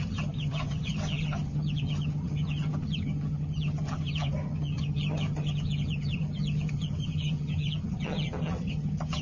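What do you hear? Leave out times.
A brood of three-week-old Rhode Island Red, Barred Plymouth Rock and Black Australorp chicks peeping constantly in a fast stream of short, high, falling chirps. A few louder calls stand out, and a steady low hum runs underneath.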